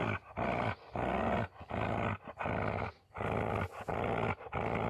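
Dog growling in short repeated bursts, about two a second, while tugging on a stick: a play growl during a tug-of-war game.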